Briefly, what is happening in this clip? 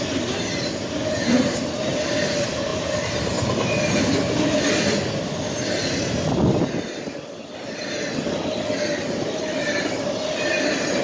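Double-stack container train of well cars rolling past: continuous rumble of steel wheels on rail with repeated clicking over the rail joints and a steady wheel squeal.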